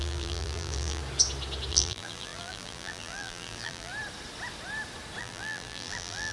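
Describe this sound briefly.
Wild birds singing.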